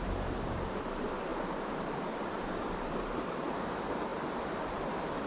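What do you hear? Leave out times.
Small creek running over rocks and gravel, a steady rush of water.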